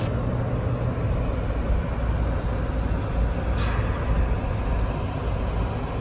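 Steady road and engine noise inside a Suzuki Jimny's cabin while it is driven on an expressway: a low rumble under an even hiss.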